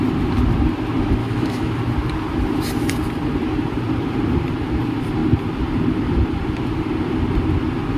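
Steady low background rumble during a pause in speech, with a few faint clicks.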